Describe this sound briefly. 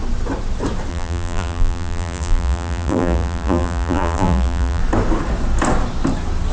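Scattered light clicks and taps of wiring and plastic connectors being handled and fed through a scooter's frame, over a faint low hum.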